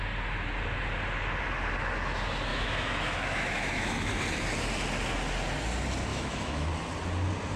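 A car passing on the road, its tyre and engine noise swelling to a peak about two and a half to three and a half seconds in and then fading. A low engine rumble follows near the end.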